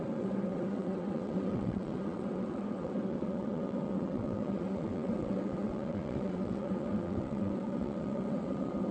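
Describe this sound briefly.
SJ X2000 high-speed electric train running slowly alongside the platform.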